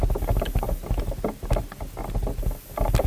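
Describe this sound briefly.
Sprint kayak under way, heard up close from its deck: repeated paddle blades catching and pulling through the water with splashing, over the wash of water along the hull.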